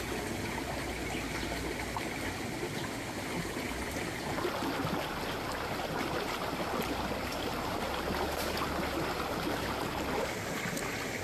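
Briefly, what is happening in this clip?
Shallow stream running over rocks, with irregular splashes and drips as lettuce is rinsed by hand in the water.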